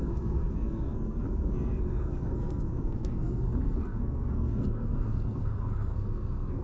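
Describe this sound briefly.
Steady engine and road rumble heard from inside a moving vehicle.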